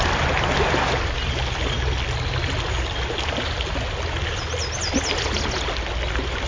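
Steady rushing outdoor ambience with a low rumble underneath, and a bird chirping a few quick notes about four and a half seconds in.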